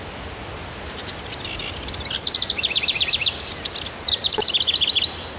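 A songbird singing two quick trilled phrases of rapidly repeated high notes, each about a second long, over a faint steady outdoor hiss, with a brief click during the second phrase.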